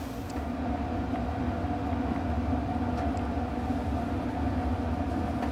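Steady low mechanical hum over a rumble, with a couple of faint, brief high ticks.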